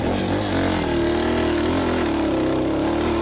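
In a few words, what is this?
motorcycle engine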